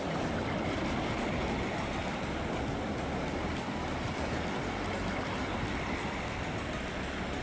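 Shallow surf washing in at a beach, with wind on the microphone adding a low rumble: a steady rushing noise.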